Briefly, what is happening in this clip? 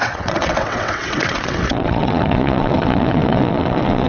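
Glass marbles rolling down a long clear plastic pipe: a continuous rumbling clatter.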